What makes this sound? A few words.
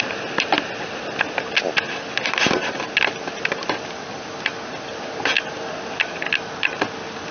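handling noise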